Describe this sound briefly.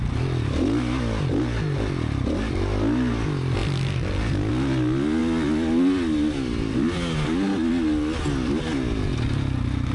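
Four-stroke 450 motocross bike engine, race-built, being ridden hard.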